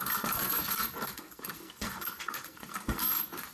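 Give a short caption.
Boxing gloves punching an Everlast heavy bag in rapid runs of blows, with brief pauses between flurries. The bag's metal hanging hardware jingles and rattles as the bag swings on its straps.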